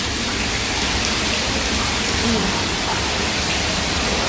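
Hot water running steadily from a mixing tap, a constant rushing splash.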